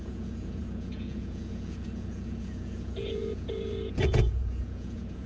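A mobile phone's ringback tone as an outgoing call rings: pairs of short beeps, starting about halfway through and coming again near the end, over the steady low rumble of a car interior. A single loud thump comes just after the first pair of beeps.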